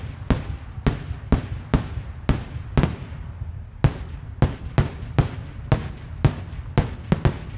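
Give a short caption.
Daylight fireworks shells bursting in the sky.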